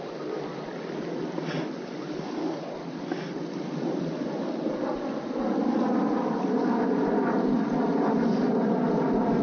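Creek water flowing and rippling, heard close up, with some wind on the microphone; it gets louder about halfway through.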